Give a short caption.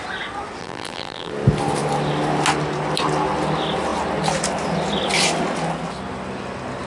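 Small birds chirping on and off in short high calls.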